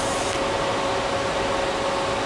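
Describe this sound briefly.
Robotic arc welding.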